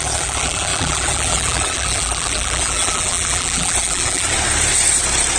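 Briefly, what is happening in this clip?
Fiat/New Holland farm tractor's diesel engine running steadily while pulling a trolley heavily loaded with sugarcane, its note shifting in pitch a few times.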